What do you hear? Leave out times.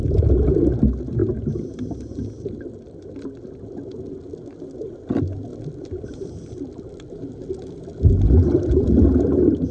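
Underwater sound of a scuba diver breathing through a regulator.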